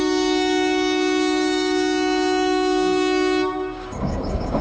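Train horn sounding one long steady blast for about four seconds, then cutting off, leaving a loud low rumble of the standing train.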